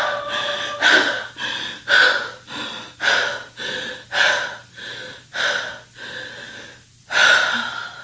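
A woman breathing heavily through her mouth, out of breath after singing: about seven deep breaths roughly a second apart, each a loud breath followed by a softer one, with a short pause before a last loud breath near the end.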